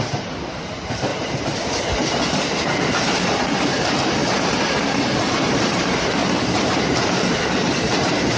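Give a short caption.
JR East E353 series limited-express electric train running past close along the platform: the steady noise of its wheels on the rails.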